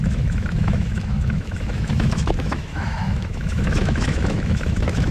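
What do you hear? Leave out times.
Mountain bike riding down a rocky trail: a steady low rumble of wind and tyres on the moving camera's microphone, with scattered clicks and rattles from the bike over the rocks.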